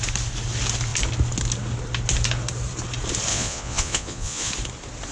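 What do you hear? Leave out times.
Footsteps through dense brush and dry leaf litter, with twigs snapping and branches rustling against clothing in a run of sharp irregular clicks.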